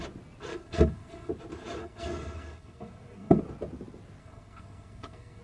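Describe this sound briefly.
Hands knocking and scraping against a wooden subwoofer enclosure.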